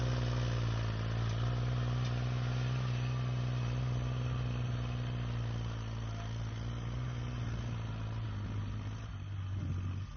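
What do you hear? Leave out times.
Kubota L3608SP tractor's diesel engine running steadily under load as it pulls a disc plough through dry field soil.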